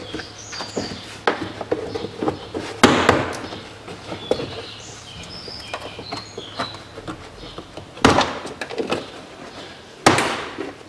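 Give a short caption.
Door-card retaining clips on a Range Rover Evoque front door snapping loose as the trim panel is pried off from below: several sharp cracks, about five loud ones spread out, with lighter clicks and rubbing of the panel in between.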